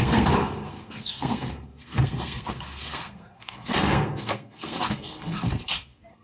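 Metal drums and plastic buckets being shifted by hand: a series of knocks and clatters, about one every two seconds, the loudest near the start and about three and a half seconds in.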